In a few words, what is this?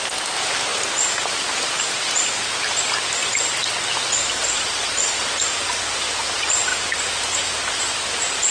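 stream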